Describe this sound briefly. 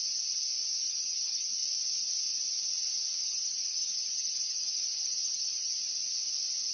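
Cicadas singing in a continuous chorus: a steady, high-pitched hissing buzz with no breaks.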